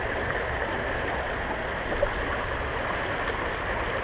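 Shallow stream running over a rocky bed: a steady rush of rippling water.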